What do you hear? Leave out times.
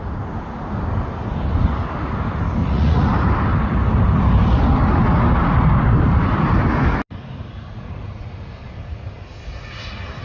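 Jet engine noise from aircraft flying low on landing approach.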